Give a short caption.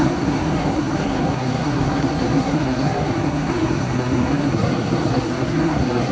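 JCB 3DX backhoe loader's diesel engine running as the backhoe arm digs.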